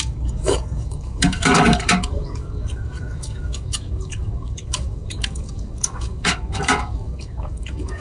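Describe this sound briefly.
People eating by hand from a shared tray: chewing and lip smacks with scattered short clicks.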